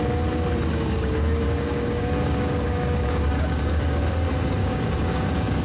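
Drag-racing sport bike's engine held at steady high revs on the starting line, a loud, steady pitched drone over a low rumble, its pitch dipping slightly about half a second in and then holding.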